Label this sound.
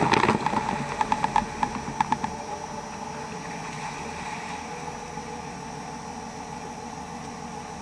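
diesel engine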